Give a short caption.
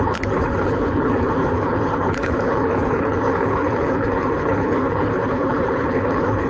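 Steady rush of wind and road noise on a camera riding on a moving fixed-gear bicycle, with city car traffic around it and a few faint clicks.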